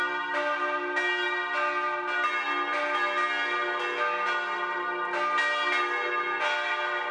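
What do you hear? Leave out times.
Church bells beginning to ring.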